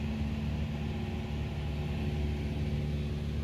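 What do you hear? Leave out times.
The four-cylinder Lycoming engine and propeller of a Piper PA-28-181 Cherokee Archer II running steadily, heard from inside the cabin as a loud, even drone.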